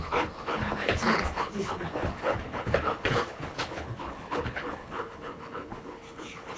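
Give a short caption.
A young American Akita panting, with many short taps and knocks around it.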